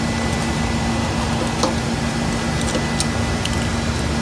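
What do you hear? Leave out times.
Steady low hum of running electrical equipment, with a few faint clicks as a battery cable and its ring lug are handled.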